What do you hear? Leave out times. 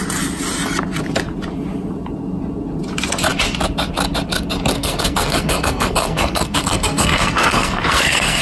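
Scissors cutting through paper envelopes: rapid crisp snips with paper crinkling, in two bouts.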